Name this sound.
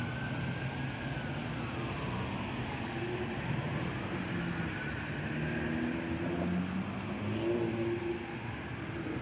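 ambulance siren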